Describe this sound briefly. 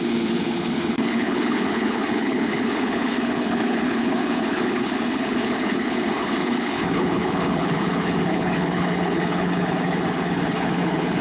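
Heavy municipal trucks' diesel engines running steadily to drive their water pumps, with the hiss of high-pressure water jets hosing down the street.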